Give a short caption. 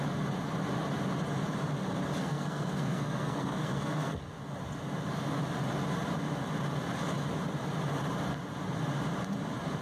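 MAN Lion's City Hybrid city bus heard from inside the cabin while driving: the electric drive's whine falls as the bus slows.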